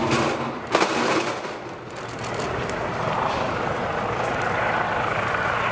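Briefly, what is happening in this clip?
A steady engine drone.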